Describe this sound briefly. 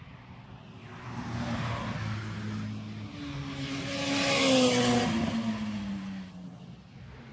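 A string of cars passing close by at speed, about four pass-bys one after another, one of them a Renault Mégane RS hatchback. Each engine note rises in loudness and falls in pitch as the car goes past.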